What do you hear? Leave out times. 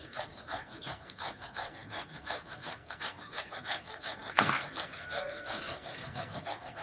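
Tomato being grated on a hand grater.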